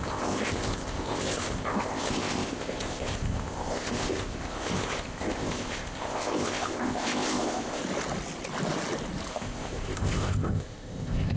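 Legs wading through shallow river water, a swish and slosh swelling about once a second with each stride, with wind rumbling on the microphone.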